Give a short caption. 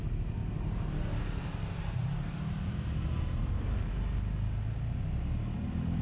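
ATV engine running under way on a trail, its pitch rising and falling as the throttle changes, with a few spells of rushing hiss.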